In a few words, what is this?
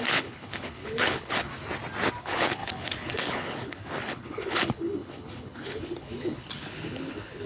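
wombat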